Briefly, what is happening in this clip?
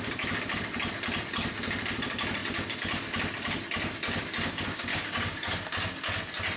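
Yamaha TX750's air-cooled parallel-twin engine idling steadily in neutral, an even run of exhaust pulses.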